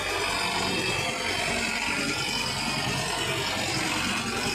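Sonalika tractor's diesel engine running steadily under load while it drives a rotavator through a flooded, muddy field.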